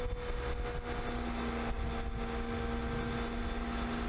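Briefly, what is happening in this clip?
Bucket truck's engine running, driving the hydraulics that raise the Altec AA755L boom.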